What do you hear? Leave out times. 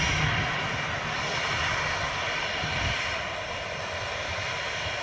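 Boeing 737 twin turbofan engines at takeoff thrust during the takeoff roll and lift-off.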